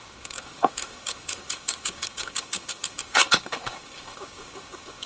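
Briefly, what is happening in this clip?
Ratchet wrench clicking on the 12 mm top bolt of an alternator.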